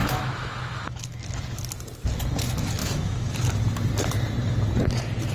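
Stainless steel smoker cabinet door being unlatched and swung open: a few sharp metal clicks, the loudest near the end, over a steady low hum.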